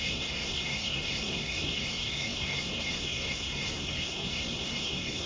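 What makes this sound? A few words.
cicada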